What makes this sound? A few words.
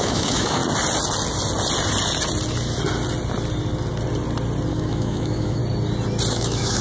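leaf rustling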